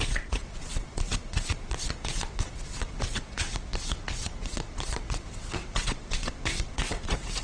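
A deck of tarot cards being shuffled by hand: a quick, continuous run of crisp card flicks and slaps.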